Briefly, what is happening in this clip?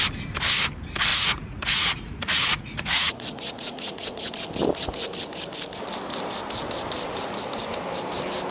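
Nickel sheet being hand-sanded with P400 sandpaper wrapped around a cork block: about six long, slow strokes.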